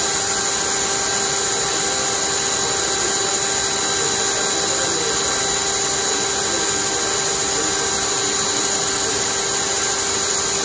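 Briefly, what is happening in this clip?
Cordless drill motor running at a steady speed, spinning a homemade centrifuge rotor of wooden discs on a threaded rod. A constant whine that holds one pitch throughout, over a whirring hiss.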